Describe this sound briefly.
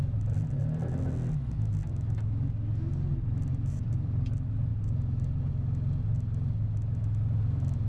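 Classic Mini's 1380 cc A-series engine running at low revs, heard from inside the cabin, with a steady low note that shifts only slightly. It is punctuated by a few sharp clicks or knocks.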